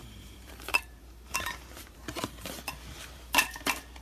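Fingers working a wire-cage-ball cat toy loose from its card packaging: scattered light clicks and clinks of the thin wire and packaging, the loudest pair near the end.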